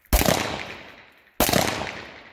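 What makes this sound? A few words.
pistol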